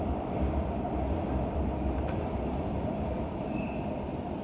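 Alstom metro train running at speed through an underground tunnel, heard from inside the carriage: a steady low rumble, with a thin high whine from about a second in until near the end.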